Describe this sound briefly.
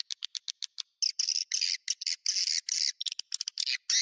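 Swiftlet calling track ('suara panggil') of edible-nest swiftlet chirps and twitters, played to lure swiftlets into a nest house. It is a dense, fast stream of short, high-pitched chirps, chopped into rapid pulses, with no low sound at all under it.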